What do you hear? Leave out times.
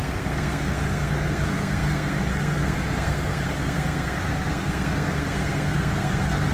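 Steady low rush of flowing creek water with a constant low hum beneath it, unchanging throughout.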